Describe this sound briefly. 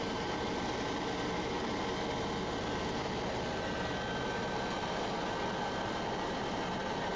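Helicopter in flight heard from inside the cabin: a loud, steady drone of engine and rotor with a high whine held on steady pitches.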